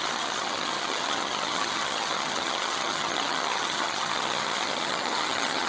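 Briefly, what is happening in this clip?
Mountain stream white water rushing in a steady hiss.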